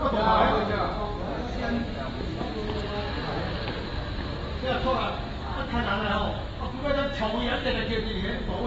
慈隆宮, Hsiao Liouciou Island - in front of the temple
In the square, in front of the temple